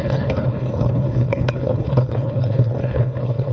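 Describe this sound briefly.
Carbon 6Fattie mountain bike rolling down a dirt singletrack: a steady drone of knobby tyres, wheels and drivetrain.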